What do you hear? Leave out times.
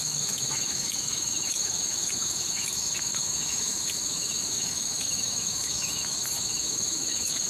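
Steady chorus of forest insects, a continuous high-pitched whine in two pitches.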